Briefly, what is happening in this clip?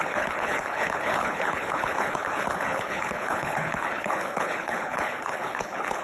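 Audience applauding.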